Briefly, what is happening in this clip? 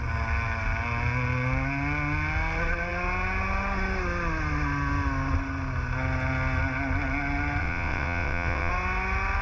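Two-stroke TAG kart engine at racing speed, heard onboard the kart: its pitch climbs as it pulls down each straight and drops back as the driver lifts and brakes for the corners, over and over, with a steady rumble of wind and vibration underneath.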